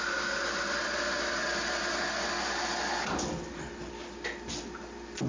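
Kitchen tap running into a plastic cup, a steady rush of water that stops with a click about two and a half seconds in. A few light knocks follow, then a louder thump near the end.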